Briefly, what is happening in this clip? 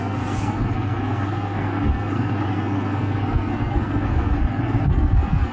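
A steady low mechanical hum of background noise.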